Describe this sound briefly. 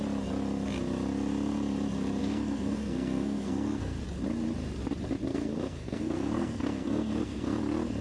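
Off-road vehicle engine running while being ridden on a trail, its pitch rising and falling with the throttle.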